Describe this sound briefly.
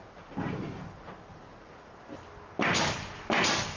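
DeWalt siding nail gun firing nails through rough-sawn boards into the wall framing.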